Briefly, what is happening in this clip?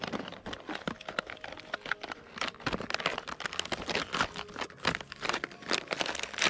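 Foil-lined Peak Refuel freeze-dried meal pouch being torn open across its top and handled: a dense, irregular run of crinkling and crackling.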